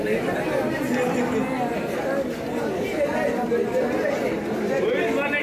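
Speech only: a boy reciting aloud over the chatter of other children.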